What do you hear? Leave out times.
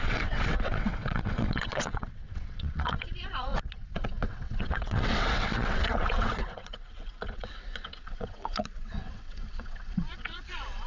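Sea water sloshing and splashing around a camera held at the surface.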